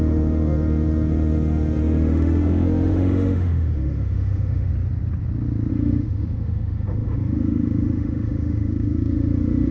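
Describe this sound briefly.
2004 Yamaha Bear Tracker ATV's single-cylinder four-stroke engine with an FMF exhaust running under way.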